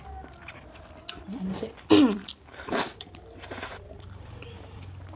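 Close-up slurping and chewing of spicy instant noodles, with wet mouth smacks and clicks, a short voiced exclamation a little after one and a half seconds in, and a sip from a glass near the middle.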